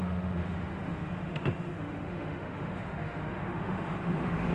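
Power amplifier's speaker giving a steady low hum over hiss, with a couple of faint clicks about one and a half seconds in while its front-panel knobs are turned.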